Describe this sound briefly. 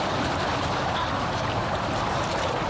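Steady rush of river water, with splashing from a bear swimming through the current.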